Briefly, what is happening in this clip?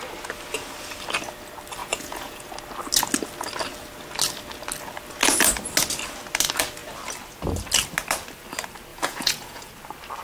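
Close-miked eating of whole roast pig (lechon): hands tearing meat from the carcass and mouth chewing and crunching, a string of moist clicks and crackles.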